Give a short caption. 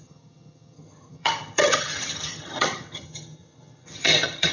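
Metal spoon stirring and scooping a thick minced chicken mixture in a plastic bowl: irregular sharp clicks and short scrapes as the spoon knocks and drags against the bowl.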